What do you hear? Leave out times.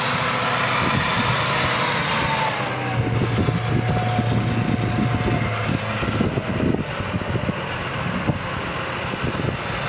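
John Deere tractor's diesel engine running under load, its drone rising and falling in pitch.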